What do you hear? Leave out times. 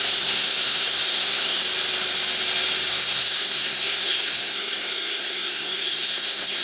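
Grinder working the steel of a forged axe head.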